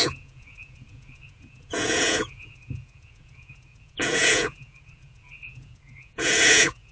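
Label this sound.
barn owl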